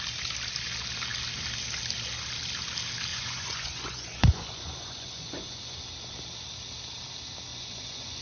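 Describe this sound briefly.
Water from a garden hose running steadily into a potted palm's flooded soil and trickling out of the pot.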